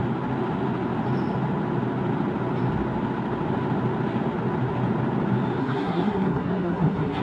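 Steady background noise, an even hiss and rumble that holds at one level with no distinct events.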